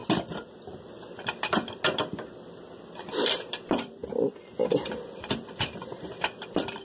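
Dough being rolled out on a kitchen counter with a rolling pin: a run of irregular light clicks and knocks, several a second.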